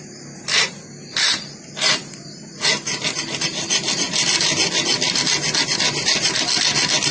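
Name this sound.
hand file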